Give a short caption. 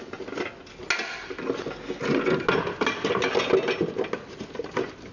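Scattered metallic clinks and knocks of hand tools and parts as a bolt is tightened and a box is fitted in a car's engine bay.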